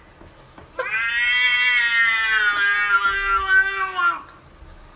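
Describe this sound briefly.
Domestic cat making three long, drawn-out meowing calls.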